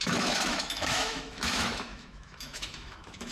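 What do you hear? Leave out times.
Clanks and rattles of tools and metal parts being handled while fitting a transmission under a car.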